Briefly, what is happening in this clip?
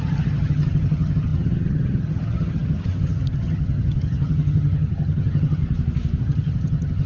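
An engine running close by, a steady, evenly pulsing low rumble, with faint voices in the background.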